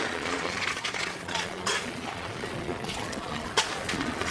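Drinks being stirred with long plastic ladles in large plastic drink tubs: liquid sloshing, with a few sharp clacks of ladle against tub.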